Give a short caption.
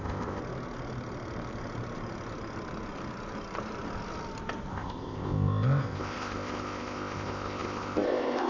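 Electric bike on the move: steady wind and tyre rush on the handlebar microphone, with a faint electric motor whine that drifts in pitch with speed.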